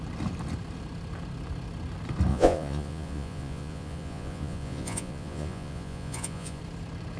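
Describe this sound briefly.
Range Rover Sport creeping slowly downhill on a loose rocky trail under hill descent control, its engine a steady low hum at little more than idle, with gravel crunching and ticking under the tyres.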